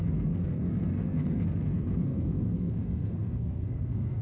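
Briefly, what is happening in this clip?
Airliner cabin noise in flight: a loud, steady low rumble of jet engines and airflow.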